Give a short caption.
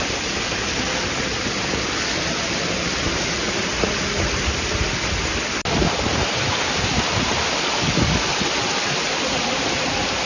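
A dense mass of hybrid magur catfish churning and splashing in a shallow concrete tank as they feed, a steady watery hiss.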